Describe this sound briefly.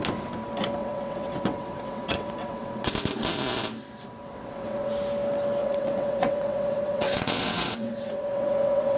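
MIG welder laying tack welds on thin steel sheet.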